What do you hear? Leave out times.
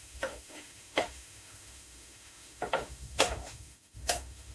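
Slotted metal spatula scraping and knocking against a non-stick frying pan while stirring chopped onions and tomatoes: about seven separate strokes at an uneven pace.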